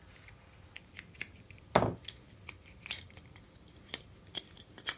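Small plastic speaker case being handled and pulled apart by hand: scattered light clicks and taps, with one louder knock about two seconds in.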